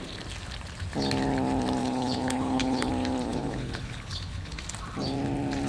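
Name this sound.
cat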